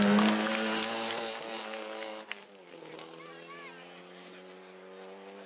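Rally car engine revving hard and held at high revs as the car slides through a gravel corner, the pitch climbing at first. About two and a half seconds in it cuts to a quieter, steady engine note of another rally car approaching from a distance.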